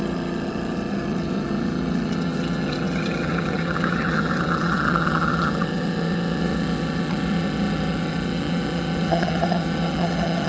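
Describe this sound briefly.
Biolomix CM6863 espresso machine's pump buzzing steadily while it pulls a shot through a bottomless portafilter.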